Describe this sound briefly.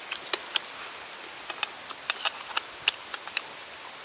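Eating sounds: a dozen or so sharp, irregular clicks and taps while shrimp and noodles are eaten with bamboo chopsticks and a metal spoon.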